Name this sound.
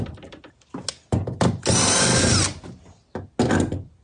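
cordless drill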